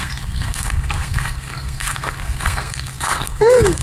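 Footsteps on a gravel path, faint and irregular. Near the end, a woman's brief exclamation.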